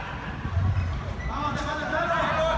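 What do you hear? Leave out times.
Soccer ball being kicked and slamming against the boards of an indoor turf arena, with sharp knocks echoing in the large hall.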